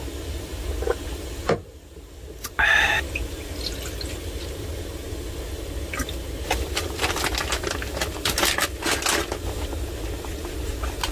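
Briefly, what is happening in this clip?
Broth simmering in a cast-iron skillet on a portable butane stove.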